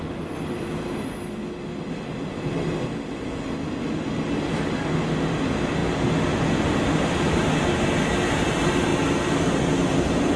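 JNR 185-series electric train pulling into the platform and running past close by, growing steadily louder as its cars roll by, with a steady low hum over the rolling noise of the wheels.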